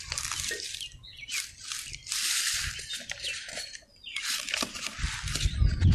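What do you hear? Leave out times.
Paper rustling and crinkling as the pages of a printed exam booklet are handled and turned, in several short bursts.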